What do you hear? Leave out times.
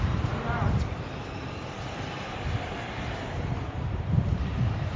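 Tennis ball being hit during a rally.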